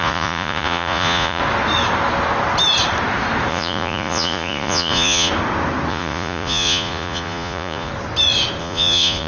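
Wild songbirds calling: short chirps and quick trilled phrases repeated every second or two, over a steady outdoor hiss.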